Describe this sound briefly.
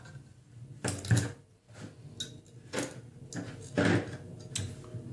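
Irregular clatter, clicks and knocks of an aluminium 3D-printer carriage plate and its linear bearings being handled and shifted on a tabletop while zip ties are fastened and pulled tight with pliers. The knocks come in scattered clusters.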